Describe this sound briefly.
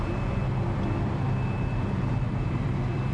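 Tour boat's motor running steadily, a constant low hum.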